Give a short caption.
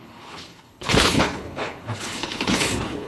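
Mountain bike riding on concrete paths and stairs: tyre noise over a low background, broken by several sharp knocks and thumps from drops and landings.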